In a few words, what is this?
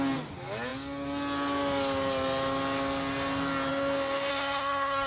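snowmobile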